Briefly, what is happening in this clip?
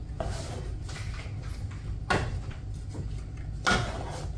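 Serving utensil scooping fried rice out of a large pan, with soft scraping and a few sharp knocks against the pan.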